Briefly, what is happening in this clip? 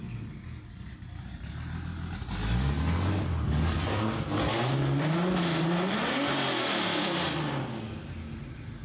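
Turbocharged BMW M30 straight-six in an E34, just started and running.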